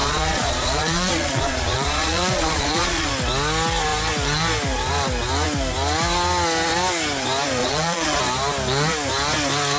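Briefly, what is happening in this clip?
Two-stroke petrol chainsaw cutting brush and branches.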